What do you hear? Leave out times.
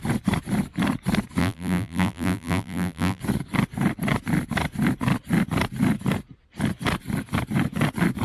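Bow drill for friction fire.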